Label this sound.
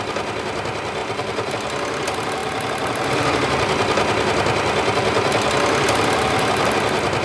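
sewing machine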